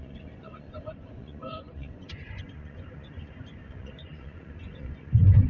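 Road noise inside a moving car: a steady low rumble and hiss. A little after four and a half seconds in there is a brief, loud low thump.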